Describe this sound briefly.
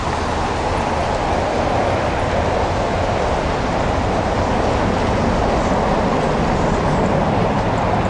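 Steady rushing wind noise on the microphone with tyre roll, from riding a bicycle along a paved path.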